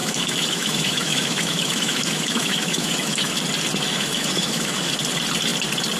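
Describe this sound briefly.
Water pouring from a pipe into a small fish pond, a steady splashing trickle.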